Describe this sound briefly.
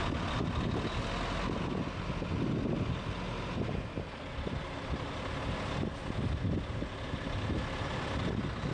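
Caterpillar C12 inline-six turbo diesel of a Sterling L9500 semi truck running, with a string of knocks and rattles through the first part.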